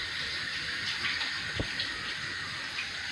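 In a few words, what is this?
hiss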